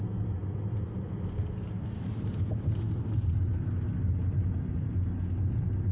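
Steady road noise heard inside a car driving at highway speed: engine and tyres make a continuous low drone.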